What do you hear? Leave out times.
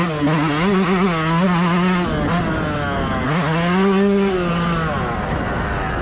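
Motocross bike engine revving hard and easing off again and again.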